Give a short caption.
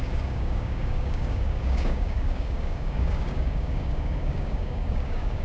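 In-cab sound of a Volvo FH truck on the move: a steady low diesel engine drone mixed with tyre and road rumble as the truck picks up speed.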